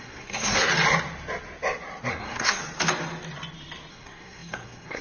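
A Rottweiler on a metal chain moving about, its chain clinking in a string of short, uneven sounds.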